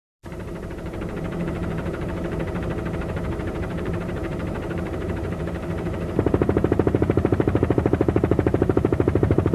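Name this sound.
aircraft engine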